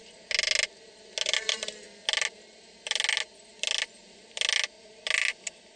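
Letters being pressed one at a time into fine moulding sand, each giving a short gritty crunch; about seven in a row, a bit under a second apart.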